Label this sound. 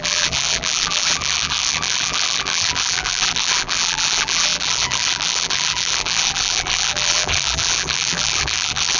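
sandpaper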